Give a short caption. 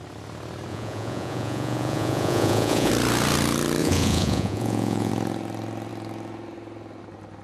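A motor vehicle passing by.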